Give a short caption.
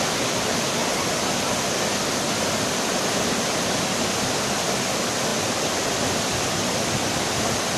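Waterfall pouring down a layered rock face into a pool: a steady, loud rush of falling water that holds constant throughout.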